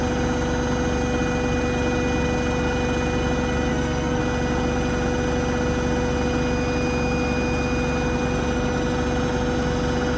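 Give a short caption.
Beko WTK104121A front-loading washing machine in a high-speed spin, its motor and drum giving a steady, even hum with a constant whine. The spin is running smoothly.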